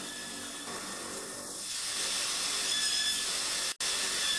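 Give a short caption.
Glazing wheel running as a steel sheep-shear blade is held against it.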